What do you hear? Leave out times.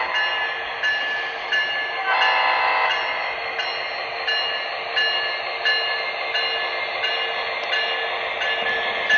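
HO scale model diesel locomotive's sound decoder playing a diesel engine drone with several horn blasts, some short and some long, through the model's small speaker.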